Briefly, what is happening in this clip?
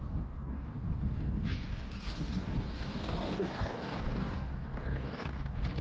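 Wind rumbling on the microphone.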